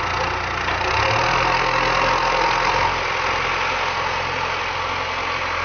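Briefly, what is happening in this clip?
JCB 3DX backhoe loader's diesel engine running steadily.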